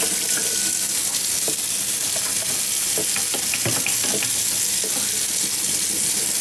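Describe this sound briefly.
Kitchen faucet running into a stainless steel sink as a puppy is washed under the stream, water splashing steadily.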